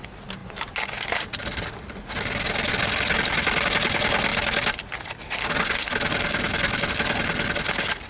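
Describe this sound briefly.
Small styrene plastic pieces being shaped by hand with files and sandpaper: a steady scratchy rasp.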